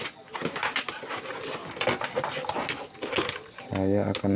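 Clicking and rattling of electrical cables and a mains plug being handled and dragged across a workbench. Near the end, a man's voice holds a drawn-out hesitation sound.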